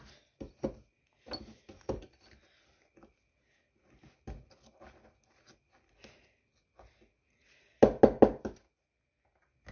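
Small digging tool scraping and tapping at a plaster dig-kit block to free a rock, in scattered short scratches and knocks, with a quick run of louder knocks about seven and a half seconds in.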